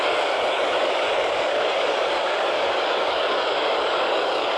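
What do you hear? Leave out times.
Midland emergency weather radio's speaker hissing with steady static while tuned across the NOAA weather band, with no clear station coming through. A few faint clicks can be heard as the tune buttons are pressed.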